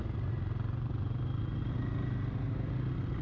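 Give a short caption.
Quad bike's single-cylinder engine running steadily at low trail speed.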